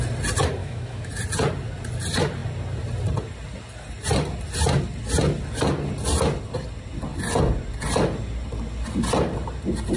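Knife chopping apple on a cutting board: about a dozen separate sharp strokes at an uneven pace, coming quicker in the middle.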